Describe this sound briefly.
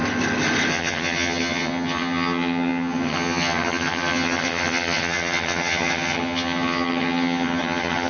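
Wood lathe running as a turning tool cuts the spinning wood.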